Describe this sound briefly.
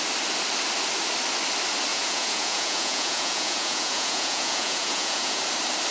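Water released through a dam's outlet gates, shooting out in wide white jets and crashing into the churning tailwater below. A loud, steady rushing roar with no breaks.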